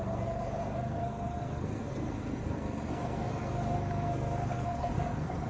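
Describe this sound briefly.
Go-kart motor running steadily while the kart is driven: a continuous drone with a steady higher whine over it.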